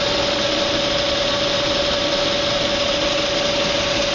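Electric motor of a scissor-sharpening machine running steadily, a constant hum over an even whir, with no blade grinding against the wheel.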